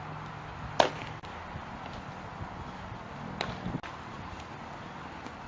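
Softball smacking into a leather fielder's glove, two sharp pops as throws are caught, the first the louder, with a smaller knock just after the second.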